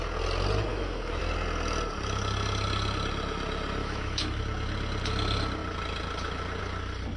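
A tractor's diesel engine running steadily, its low note getting a little louder and deeper about two seconds in. One sharp click comes a little over four seconds in.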